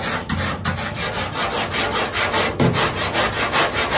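Hand sanding block with 80-grit paper rubbing back and forth over body filler on a car's front fender, in quick, even strokes, shaping the filler to recreate the body line.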